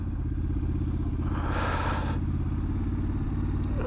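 Triumph Scrambler 1200 XE's parallel-twin engine running steadily at low revs as the bike rolls slowly, with a brief hiss about one and a half seconds in.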